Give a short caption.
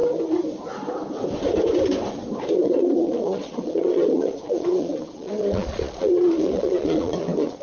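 A flock of Alföldi-Körösi tumbler pigeons cooing, many low coos overlapping without a break, with a few short bursts of noise among them.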